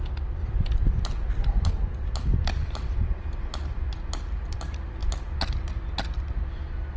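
Airsoft guns firing in scattered single shots across the field, giving irregular sharp clicks a few times a second, over a steady low rumble.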